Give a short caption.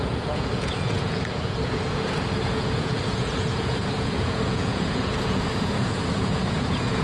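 Three Shay geared steam locomotives working a train: a continuous din of exhaust and running gear that grows louder as they draw near and pass.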